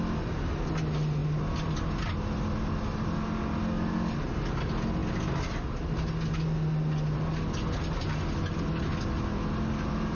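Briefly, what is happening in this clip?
Opel Kadett rally car's four-cylinder engine at hard throttle, heard from inside the cabin, its pitch climbing and dropping back again and again as the driver shifts and lifts. Gravel rattles and knocks against the underbody throughout, with clusters of sharper hits.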